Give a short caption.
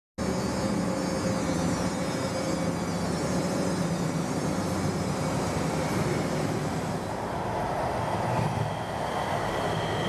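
Metrorail rapid-transit train running on its rails.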